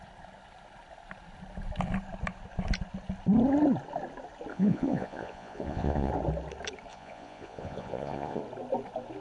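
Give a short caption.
Underwater sound heard through a GoPro's waterproof housing: a muffled, even water noise with scattered sharp clicks and knocks.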